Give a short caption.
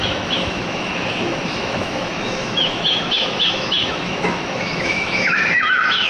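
Songbirds singing.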